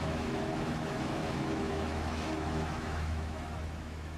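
ATR 42-500 twin turboprop engines and propellers running at taxi power: a steady drone made of several held tones over a rushing hiss, easing off slightly about two and a half seconds in.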